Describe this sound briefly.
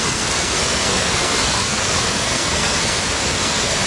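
Waterfall and rocky stream rapids rushing close by: a loud, steady rush of water.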